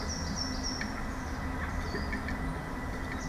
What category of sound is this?
Soundscapes > Nature